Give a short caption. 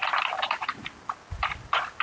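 Typing on a computer keyboard.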